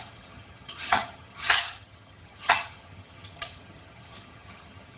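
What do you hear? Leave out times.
Small kitchen knife peeling a plantain.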